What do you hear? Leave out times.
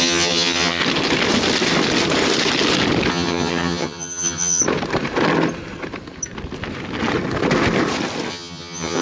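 Mountain-bike tyres crunching and rattling over loose scree and stones on a fast descent, with the bike's frame and parts clattering.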